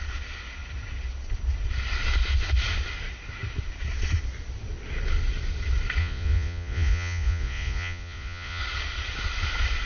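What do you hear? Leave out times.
Skis hissing and scraping over snow, swelling and fading several times, over a low buffeting of wind on the microphone.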